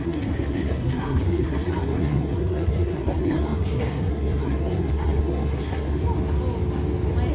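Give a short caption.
Hong Kong MTR M-Train electric multiple unit running, heard from on board: a steady rumble of wheels and running gear.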